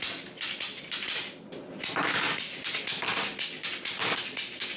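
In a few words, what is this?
toy revolver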